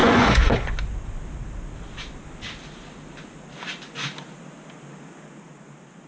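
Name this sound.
metal lathe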